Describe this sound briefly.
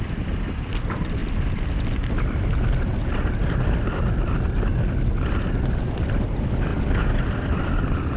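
Heavy wind buffeting on the camera microphone at about 30 km/h, over the rumble of tyres rolling down a rough, gravel-strewn road, with scattered small clicks and rattles.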